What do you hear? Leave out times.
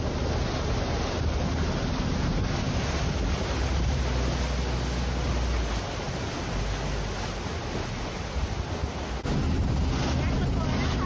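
Express riverboat under way: a steady engine hum with water rushing and splashing along the hull and wind buffeting the microphone.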